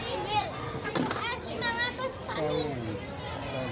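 Schoolchildren chattering and calling out in high voices, with a single sharp knock about a second in.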